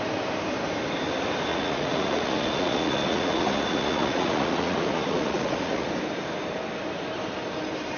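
Empty autorack freight cars rolling past: a steady rumble and rattle of steel wheels on rail, with a faint high wheel squeal for a few seconds in the first half.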